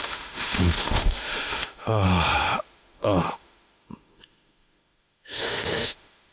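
A man's sighs and short falling grunts over newspaper rustling. A single light click of the teacup comes about four seconds in, then a slurping sip of tea near the end.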